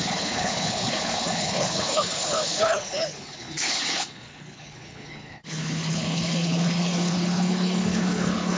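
A model jet's turbine engines whine high, the pitch sinking slowly and then faster, with a short hiss partway through. Then a large-scale model Corsair's five-cylinder radial engine runs steadily at takeoff power.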